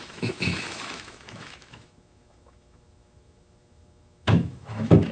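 Footsteps walking away across a room, then after a quiet pause two heavy thumps of a door being shut, near the end.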